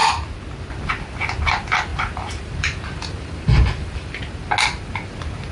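Small screwdriver backing tiny screws out of the plastic case of a UNI-T UT658DUAL USB tester: a string of faint clicks and ticks, with a soft low knock about three and a half seconds in.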